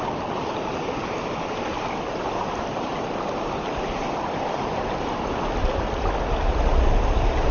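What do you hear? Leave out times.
Steady rush of flowing river water.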